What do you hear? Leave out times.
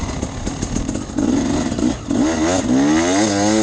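Enduro dirt bike engine revving up and down again and again while riding off-road.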